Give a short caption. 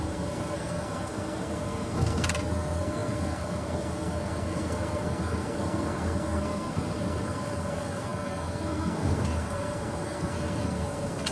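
Car interior noise while driving at road speed: a steady low drone of engine and tyres.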